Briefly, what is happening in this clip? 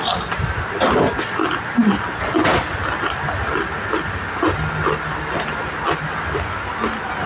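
Close-miked eating of crispy fried danggit (dried rabbitfish).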